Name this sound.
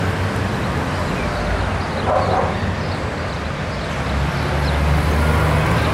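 outdoor ambience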